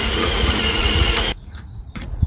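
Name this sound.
drill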